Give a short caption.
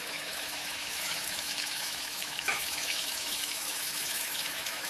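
Semolina puri deep-frying in hot oil in a steel kadai.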